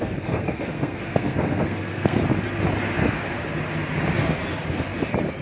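Vehicle travelling along a road, heard from inside: a steady engine and road rumble with wind buffeting the microphone and many small rattles and knocks.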